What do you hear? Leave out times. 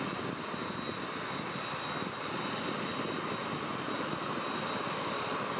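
Airliner engines running with a steady high whine.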